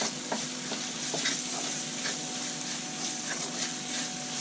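Onion and spice masala frying in oil in a steel kadai, sizzling steadily while a wooden spatula stirs it round, with frequent short scrapes and taps of the spatula against the pan.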